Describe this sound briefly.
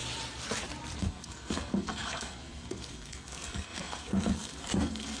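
Packaging being cut and pulled open by hand on a table: irregular taps, scrapes and rustles of tightly wrapped plastic and paper.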